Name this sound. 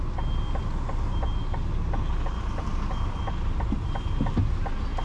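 reversing alarm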